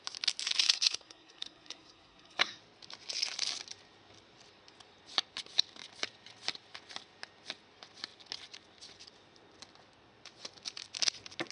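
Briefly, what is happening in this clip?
Shiny foil trading-card packs crinkling and being torn open, with cards handled in between: irregular crackles and rustling bursts.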